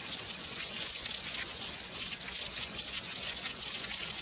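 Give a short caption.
Steady rain: an even, dense hiss of falling drops that neither swells nor eases.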